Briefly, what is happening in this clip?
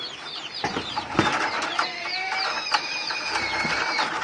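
Birds chirping over and over in short falling notes, with scattered sharp clicks and taps from bamboo strips being worked into a basket.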